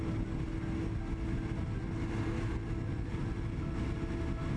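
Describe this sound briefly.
Motorcycle engine running steadily at highway cruising speed, with a held, unchanging note and heavy wind noise.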